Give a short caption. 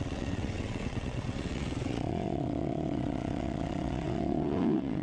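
65cc two-stroke youth dirt bike engines revving hard, their pitch rising and falling again and again as they accelerate and back off.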